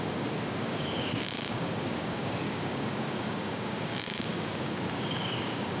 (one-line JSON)
{"title": "Mikisew Provincial Park, Canada - Pine sawyer beetle", "date": "2016-07-19 20:00:00", "description": "Sawyer beetle larva chewing on a dead pine tree. Recording begins at some distance and gradually approaches the sound source. Beetle larva not seen. Zoom H2n with EQ and volume postprocessing.", "latitude": "45.82", "longitude": "-79.51", "altitude": "365", "timezone": "America/Toronto"}